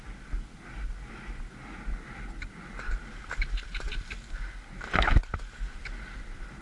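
Wind buffeting a helmet camera over a cantering horse's hoofbeats, which turn to splashing once the horse is in the water. About five seconds in comes a loud splash and thud as the horse jumps the fence out of the water.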